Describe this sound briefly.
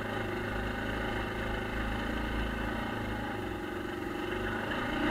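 1996 Yamaha Kodiak ATV's single-cylinder four-stroke engine running as the machine is ridden along.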